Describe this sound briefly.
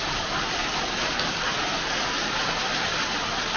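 Steady rain falling, an even hiss that holds without break.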